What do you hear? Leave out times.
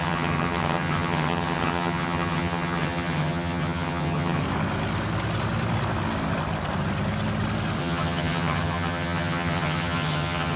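Antonov An-2's nine-cylinder Shvetsov ASh-62 radial engine running steadily on the ground with its propeller turning, a deep, even beat. This is the freshly installed engine's first run in many years.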